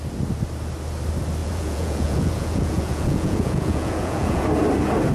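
Wind buffeting the microphone outdoors, a rough uneven rumble that stays low in pitch over a steady low hum.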